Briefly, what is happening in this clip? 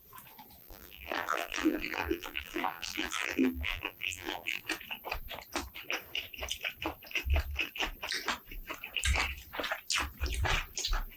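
A person chewing slices of smoked turkey up close, with many soft, irregular wet mouth clicks.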